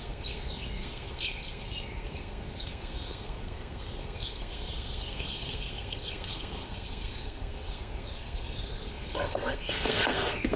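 Small birds chirping in quick, repeated high notes over faint outdoor background noise. From about nine seconds in, rustling and knocking from the camera being handled comes over it.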